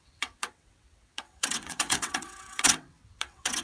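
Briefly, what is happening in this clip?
Technics RS-TR232 cassette deck transport being worked: sharp mechanical clicks as the stop, rewind and fast-forward buttons are pressed and the mechanism engages.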